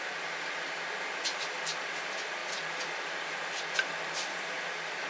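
Steady hiss of a lit gas hob burner heating a kettle of water, with a few light clinks of a spoon against a coffee jar.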